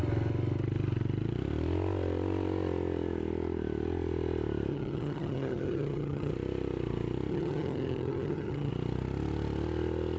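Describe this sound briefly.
Dirt bike engine running at low, fairly even revs as the bike is ridden along a narrow grassy trail, its pitch rising and falling slightly.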